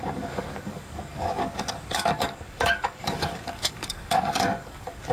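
A tight threaded fitting being unscrewed from the steel tank of a Suburban RV water heater: irregular metal clicks and short squeaks from the wrench and the turning threads.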